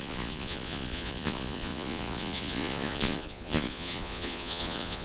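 Dog sled runners scraping and hissing over icy, crusty trail snow, with a few sharp knocks near the middle as the sled jolts.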